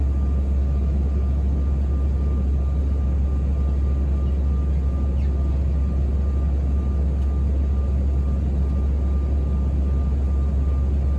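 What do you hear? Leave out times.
Airliner cabin noise on the approach to landing: a steady, loud low rumble of engines and airflow with a thin steady whine above it.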